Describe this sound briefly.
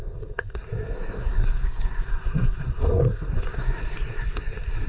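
Muffled water sound through an underwater camera housing: gurgling and sloshing with irregular knocks and thumps as the diver moves.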